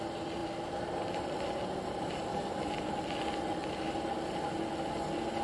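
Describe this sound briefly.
Razor 750 W electric bike's motor whining while riding.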